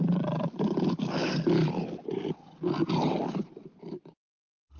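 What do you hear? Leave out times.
Lion roaring.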